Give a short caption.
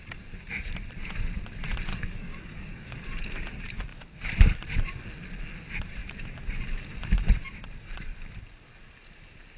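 Mountain bike riding fast down a dirt trail: tyres rolling over packed dirt and the bike rattling over bumps, with wind on the microphone and short squeals.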